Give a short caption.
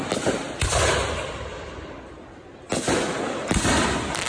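Aerial fireworks display.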